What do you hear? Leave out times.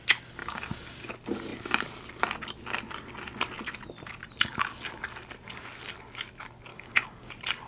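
A person chewing a mouthful of pizza close to the microphone: irregular wet mouth clicks and smacks, with a few louder ones scattered through.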